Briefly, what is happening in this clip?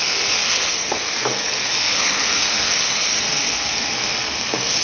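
Marinated pork loin frying in olive oil and butter in a nonstick pan with a loud, steady sizzle.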